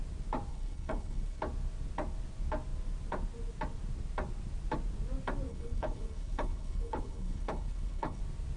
Croft House Museum, Boddam, Dunrossness, Shetland Islands, UK - The old clock ticking on the mantelpiece
This is the sound of the old clock ticking on the mantelpiece in the Croft House Museum. These old clocks were fashionable at one time in Shetland, and you can often hear them ticking away in the background of oral histories from the 1960s and 70s recorded in people's homes. This is just recorded with the onboard microphones of the EDIROL R-09.